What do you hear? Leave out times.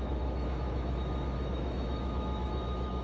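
NJ Transit diesel locomotive running: a steady low engine drone with a thin high whine above it, growing steadily louder as the locomotive gets closer.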